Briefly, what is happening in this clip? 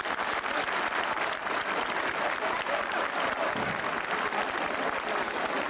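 Dense crowd hubbub: many people talking at once, steady and loud throughout.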